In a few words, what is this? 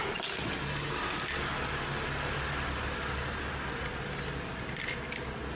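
toy cars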